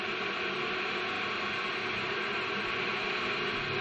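Steady low hiss with a faint hum, the background noise of the audio feed; no engine sound comes through.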